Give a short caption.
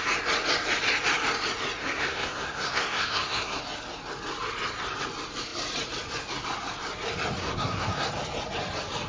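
Cogwheel rack-railway steam locomotive working out of a tunnel with its carriage.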